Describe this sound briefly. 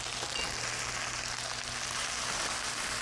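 Chinese celery, leeks and red chili sizzling in hot oil in a wok, stirred with a wooden spatula that knocks against the pan a few times.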